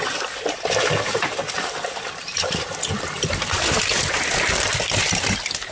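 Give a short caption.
Fish thrashing in a cast net as it is hauled out of the water onto a wooden boat deck: splashing water and many quick wet slaps of flapping fish.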